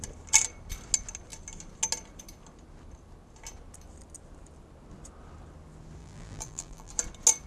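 Aluminum twist ties being wrapped by hand around metal deer fence wire and a steel fence post: light metallic clinks and jingles with a few sharp clicks scattered through, the loudest about half a second in and near the end.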